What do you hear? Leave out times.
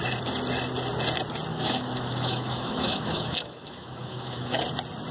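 Water splashing onto a small model water wheel, while the wheel-driven hacksaw blade rasps in short strokes through a balsa-wood log.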